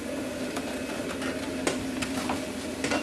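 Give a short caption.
Shrimp and scallops being cooked in a pan.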